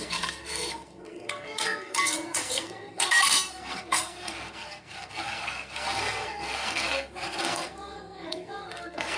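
A small steel bowl and a metal ladle clinking and scraping against a large metal pot as a sambar powder mixture is poured in and stirred through thick dal and vegetables. There are a few ringing clinks about one and a half to two and a half seconds in and the loudest clank just after, then softer scraping and stirring.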